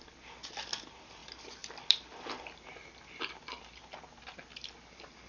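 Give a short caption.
Close-miked chewing of a chopped cheese sandwich: wet mouth clicks and soft crunches.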